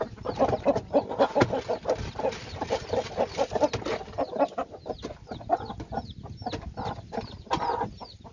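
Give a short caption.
Chickens clucking busily with chicks peeping: many short, high chirps over a dense, steady clucking chatter.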